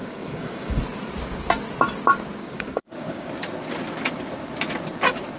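Steady high insect chirring, with a few sharp clicks and knocks of something being handled, the loudest about two seconds in. The sound cuts out for a moment about two and a half seconds in.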